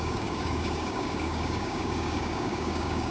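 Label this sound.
thresher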